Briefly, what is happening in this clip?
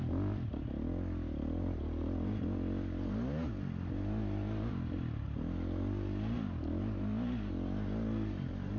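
Dirt bike engine under hard riding, its revs swinging rapidly up and down with the throttle, mixed with clatter and knocks from the bike.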